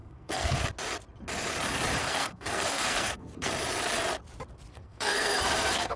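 Snapper HD 48V cordless hedge trimmer with its 24-inch steel blade cutting, heard as about seven short bursts of noise, each a second or less, that start and stop abruptly with brief near-quiet gaps between them.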